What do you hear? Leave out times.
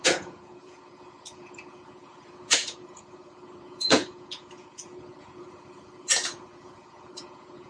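Sharp metal clicks and clinks of a hand tool and small parts on the rear end of a Bosch alternator as it is taken apart.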